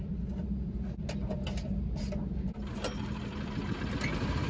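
Loncin 5.5 hp single-cylinder petrol engine on a compressor being pull-started with a newly fitted recoil cord: clicks and knocks of the cord and starter, then the engine catches and runs, louder, near the end. A steady low engine rumble is there throughout.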